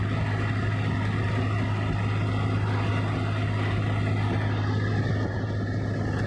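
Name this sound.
tractor engine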